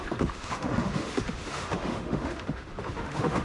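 Kayak paddling on calm water: irregular paddle splashes and water slapping against the hull.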